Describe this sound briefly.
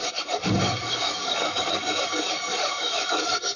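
Steel-wire scrubber rubbed fast back and forth over the bottom of a frying pan, scraping through a gritty white cleaning paste in quick, steady strokes.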